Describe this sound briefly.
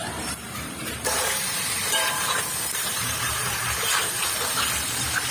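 Fried katla fish-head pieces sizzling in hot oil and masala in an iron karahi as a metal spatula stirs them.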